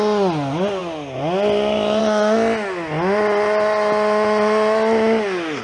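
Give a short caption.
Two-stroke chainsaw running at high revs while cutting wood.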